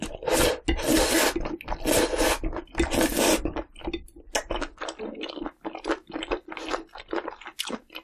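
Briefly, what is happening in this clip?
A person chewing food close to the microphone.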